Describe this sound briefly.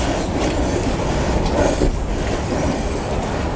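Steady wind buffeting the microphone, a low rumbling noise without pitch, with a few faint knocks and rustles from handling the landing net and fish.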